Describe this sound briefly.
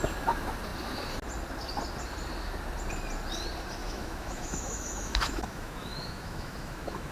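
Native chickens clucking, with small birds chirping in short high calls throughout and a few sharp clicks.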